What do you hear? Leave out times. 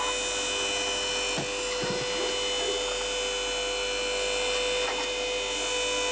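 The 220 V electric motor and hydraulic pump of a Balfor SBF 800 8-ton vertical log splitter running with a steady whine.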